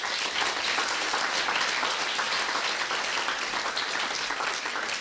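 Audience applauding: many people clapping together, starting suddenly and keeping up steadily.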